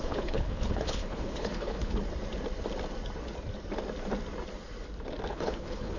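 Bicycle coasting downhill on a concrete road: the freewheel hub ticks irregularly over a steady low rumble of tyres and wind on the microphone.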